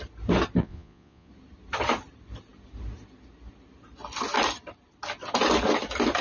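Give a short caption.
Irregular clicks, crackles and scraping from hands and small tools working along the edge of an LCD TV panel.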